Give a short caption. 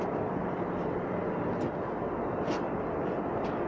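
Ship's pump-room machinery running with a loud, steady roar and a constant low hum.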